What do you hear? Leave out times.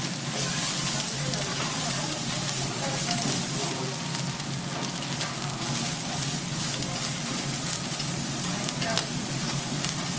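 Cubes of Kobe beef sirloin sizzling on a hot steel teppanyaki griddle, with a steady hiss and many small crackles, while a knife and fork tap and scrape on the steel.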